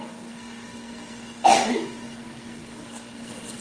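A single short cough about one and a half seconds in, over a faint steady hum. A few faint light clicks near the end as gloved fingers turn a silver dollar over.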